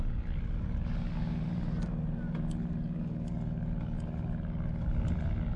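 A steady low engine hum over a rumbling background, with scattered light clicks throughout.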